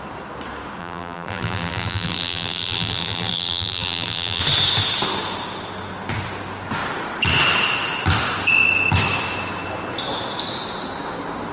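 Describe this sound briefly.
Basketballs bouncing and thudding on a hardwood gym floor during a shooting drill, a dozen or so sharp, irregular impacts that echo in the large hall. Between them come several stretches of high squeaking from sneakers on the floor.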